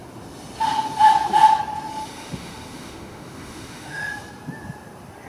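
Narrow-gauge steam locomotive's whistle blowing one steady, hissy blast of about a second and a half, a second or so in, then a fainter, shorter toot about four seconds in.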